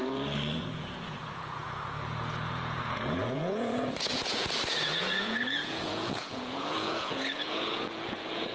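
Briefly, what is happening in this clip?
BMW E34 5 Series sedan's engine revving hard and accelerating through the gears, its pitch climbing and falling back at each shift.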